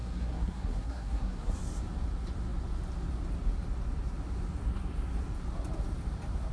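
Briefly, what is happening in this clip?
Interior running noise of a Hanshin 9000-series electric train: a steady low rumble of wheels on rail and running gear.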